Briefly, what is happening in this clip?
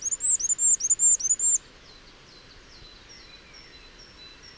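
Male firecrest singing.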